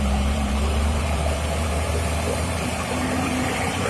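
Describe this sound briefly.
Diesel engine of a Mitsubishi Fuso 6x4 dump truck laden with gravel, running steadily at low revs as the truck creeps along a rutted mud track.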